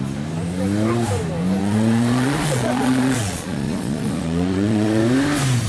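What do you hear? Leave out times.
Small four-wheel-drive's engine revved up and down again and again as it crawls through a muddy off-road trial section, each burst of throttle rising and falling in pitch. A few short sharp noises come in between.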